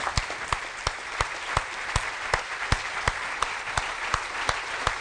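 Audience applauding, with one set of claps close to the microphone standing out above the rest at a steady three or so a second.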